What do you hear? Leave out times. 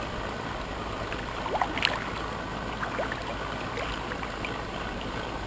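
Kayak paddle strokes in the water, with scattered drips and small splashes over a steady low rumble.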